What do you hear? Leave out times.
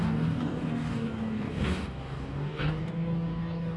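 Alexander Dennis Enviro200 single-decker bus heard from inside the saloon: its diesel engine and transmission run steadily.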